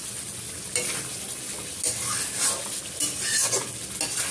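Flat metal spatula stirring and scraping thick chicken curry in a metal kadai, with four sharp clinks against the pan about a second apart over a soft sizzle. The gravy has been cooked down nearly dry.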